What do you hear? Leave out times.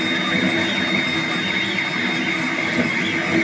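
Monoprice Select Mini 3D printer printing: its stepper motors whine at pitches that keep shifting as the print head and bed move, over a steady high-pitched whine.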